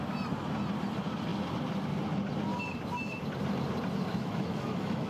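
Steady rumble of a 7¼-inch gauge miniature steam train's riding cars rolling along the track, heard from on board. A few short, high chirps sound around the middle.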